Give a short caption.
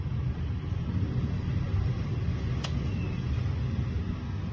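Strong typhoon wind blowing, a steady low rumble that keeps up without let-up.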